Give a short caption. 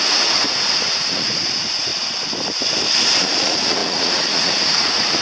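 Wind buffeting the microphone over the wash of small sea waves, with a high hiss that swells and fades several times.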